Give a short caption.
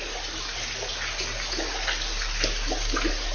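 Water churned by the propeller of an electric narrowboat moving through a brick canal tunnel: a steady wash with many small splashes and trickles, over a low steady hum. No engine runs, only the electric drive.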